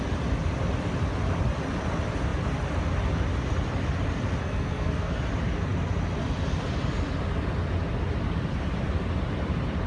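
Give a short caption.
Taima Star passenger ferry's engines running with a steady low rumble as the ship pulls away from the quay, its propellers churning the harbour water. Wind buffets the microphone.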